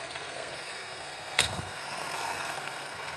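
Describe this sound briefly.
Steel ladle knocking and scraping against a pressure-cooker pot while chunks of mutton are stirred.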